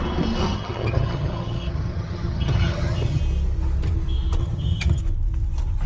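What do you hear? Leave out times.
Steady low rumble of vehicles beside a busy highway.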